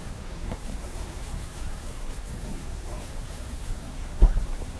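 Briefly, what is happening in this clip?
Soft rubbing and scraping from hand work.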